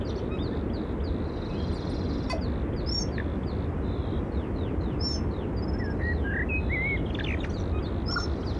Bethells Beach, New Zealand - Dunes
6 September